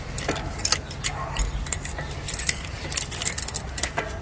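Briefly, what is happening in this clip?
KMC e10 e-bike chain links clinking and rattling as the chain is handled and fed back onto the rear sprocket and through the derailleur: a string of irregular light metallic clicks.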